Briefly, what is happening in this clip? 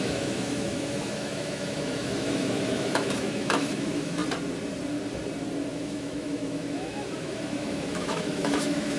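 Beef and vegetables sizzling on a hot grill with garlic butter, nearly cooked. A few sharp clicks and taps of utensils on the metal come through the steady sizzle, over a low hum underneath.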